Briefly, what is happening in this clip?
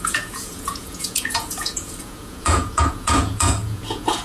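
A spoon scraping and clinking against a stainless steel pot as sugar is stirred into water.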